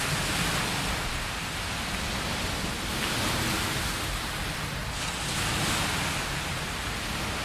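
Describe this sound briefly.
Small sea waves washing onto the beach.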